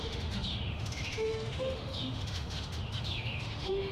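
Songbirds chirping: a dense chorus of quick, high, downward-sliding chirps, with a few short, steady, lower notes underneath.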